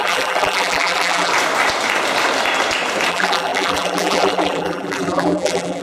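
A congregation applauding: many hands clapping steadily, thinning out about five seconds in as voices come back.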